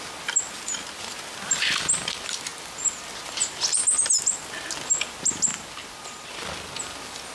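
Small songbirds at a winter bird feeder giving short, high chirps, with a quick flurry of chirps about three and a half seconds in. Faint rustling about one and a half seconds in and again near the end.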